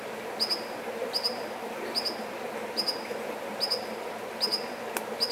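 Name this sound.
dipper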